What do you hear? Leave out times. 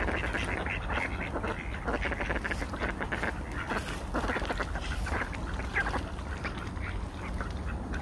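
Mallards quacking in a rapid, busy chatter of short calls.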